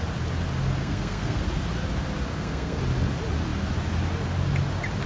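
Steady splashing wash of a park fountain's small water jets falling into the basin, with a low rumble underneath.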